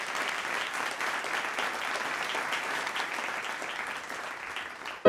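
Audience applauding, a dense patter of many hands clapping. Near the end a piano chord is struck suddenly and rings on.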